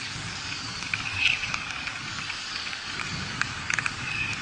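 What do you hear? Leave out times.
Bicycle riding on wet asphalt: tyres hissing and crackling through surface water, with wind buffeting the camera microphone.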